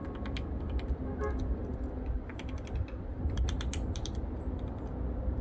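Japanese pygmy woodpecker pecking at a branch in quick bursts of light, rapid taps, the busiest run a little past the middle. A steady low rumble runs underneath.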